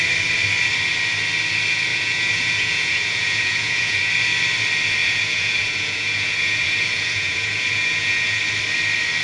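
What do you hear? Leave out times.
Polaris Indy snowmobile's two-stroke engine running at a steady trail-riding speed, with an even, unbroken drone and a steady high whine over it.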